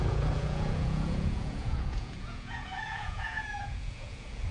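A rooster crowing once, a call of about a second a little past the middle, over steady wind rumble on a helmet-mounted camera.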